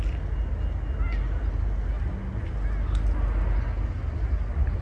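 Wind rumbling on the microphone, a steady low buffeting, with a few faint short calls above it.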